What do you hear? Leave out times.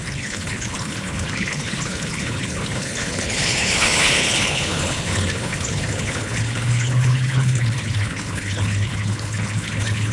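Steady spring rain falling, a constant hiss with many small dripping ticks.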